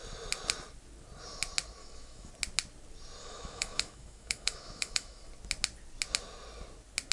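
Tactical LED flashlight's push-button switch clicked repeatedly, about nine presses, each giving a quick double click.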